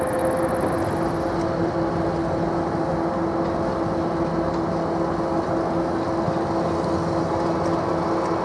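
Electric ČD class 680 Pendolino train approaching from a distance: a steady hum with a few held tones over a broad rumbling noise.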